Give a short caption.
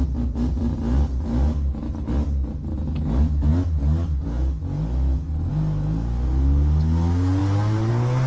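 A car engine heard from inside the cabin as the car is driven slowly.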